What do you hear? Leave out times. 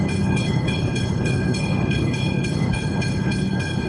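Level crossing warning bells ringing steadily and rapidly while the booms are down.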